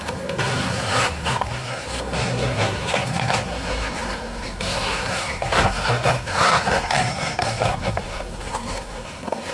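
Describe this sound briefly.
Handling noise of a vintage wooden box coffee grinder being taken apart: wood rubbing and knocking, and metal parts of the grinding mechanism scraping and clicking. It goes on in irregular bursts.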